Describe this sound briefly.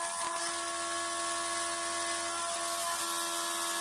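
CNC milling machine high-speed cutting aluminium: the spindle and end mill give a steady high-pitched whine made of several tones over a hiss, with coolant spraying onto the cut. The whine falters briefly a couple of times.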